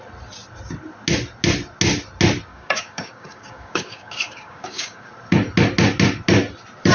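Wooden spoon stirring sweet rice in an aluminium pot and knocking against the pot's rim: a series of sharp knocks, quickening into a rapid run near the end, followed by a louder clattering scrape.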